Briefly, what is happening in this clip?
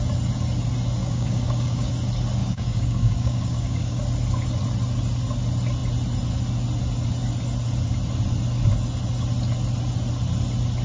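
Bathroom exhaust fan running: a steady low hum with a soft hiss over it, broken by two or three brief soft knocks.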